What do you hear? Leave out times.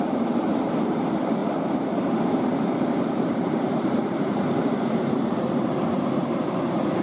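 Scania truck's diesel engine running steadily under load on a steep climb, mixed with road noise.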